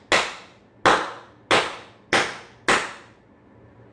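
Five sharp hand claps at a steady pace, each trailing off in a short room echo, ending about three seconds in. The claps are the trigger for a sound-activated clap switch, which toggles a relay and bulb.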